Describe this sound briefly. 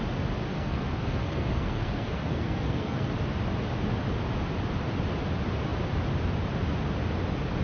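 Steady rush of a waterfall and the rapids below it, water pouring over the rocks of a narrow gorge.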